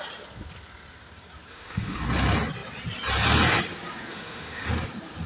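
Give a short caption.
Massey Ferguson 260 tractor's three-cylinder diesel engine running steadily.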